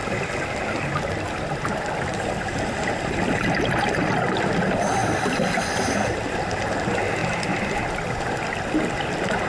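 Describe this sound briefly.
Scuba diver breathing through a regulator, heard underwater.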